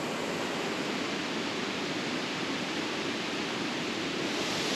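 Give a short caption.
Steady rushing of flowing water from a karst spring running high after heavy rain.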